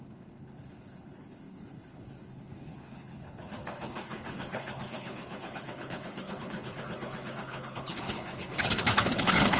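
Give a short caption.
Bf-109 E-3's Daimler-Benz DB 601 inverted V12 being started.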